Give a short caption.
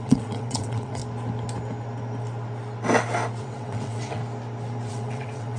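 A utensil stirring a liquid vegetable stew in a stainless steel Instant Pot inner pot: wet stirring with scattered clinks and scrapes against the metal.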